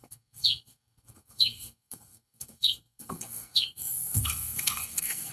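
A bird chirping, one short high chirp about once a second. About three and a half seconds in, a thump and a steady hiss start and cover the chirps.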